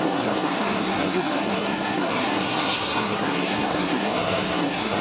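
Loud, steady roar of a large cooking kitchen at work, with a low hum under it and a brief hiss about two and a half seconds in.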